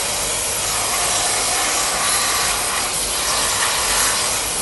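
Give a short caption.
Aerosol can of brake cleaner spraying in a long, steady hiss, washing brake dust off a drum brake assembly.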